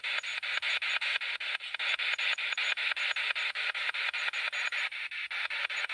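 Spirit box (ITC Research Device) sweeping the FM radio band: a steady hiss of radio static chopped into short pieces many times a second as it steps rapidly from frequency to frequency.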